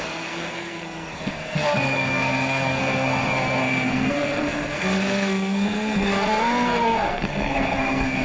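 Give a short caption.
Proboat Miss Geico 29 RC catamaran's 1500kv brushless motor and hull on the water, heard from on board.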